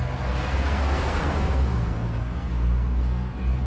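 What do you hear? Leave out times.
Street traffic: a motor vehicle's engine running close by, its low hum shifting pitch a few times.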